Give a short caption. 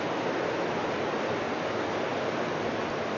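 Steady machinery noise, an even hiss with a faint low hum underneath, unchanging throughout.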